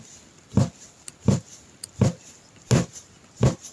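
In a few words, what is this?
punch needle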